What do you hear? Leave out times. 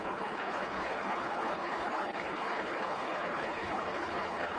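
Chinese bench lathe running under power, its motor and headstock gears giving a steady mechanical whir as the chuck spins.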